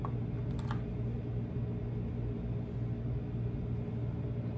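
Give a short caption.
Steady low mechanical hum.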